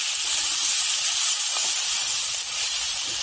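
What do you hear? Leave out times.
Chopped vegetables sizzling steadily in hot oil in a stainless steel kadai while a metal spatula stirs them, with a few light scrapes of the spatula on the pan.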